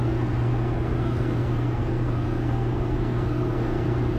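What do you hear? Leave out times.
Small boat's engine running steadily while the boat is underway at speed, with the rush of water and wind along the hull.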